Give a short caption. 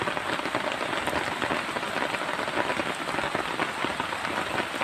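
Steady patter like rain, a dense even crackle.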